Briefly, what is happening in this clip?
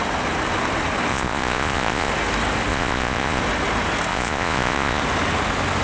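Street traffic noise.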